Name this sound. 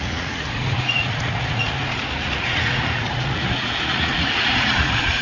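wind and rain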